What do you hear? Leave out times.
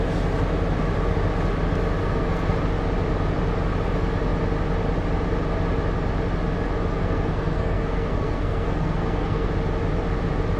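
Keio city bus heard from inside the cabin, its engine running at a steady pitch.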